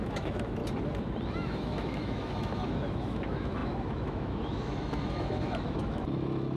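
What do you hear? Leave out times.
Vehicle engines running at a steady idle, the note changing abruptly a few times.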